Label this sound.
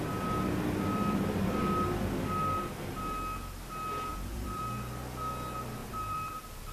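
reversing alarm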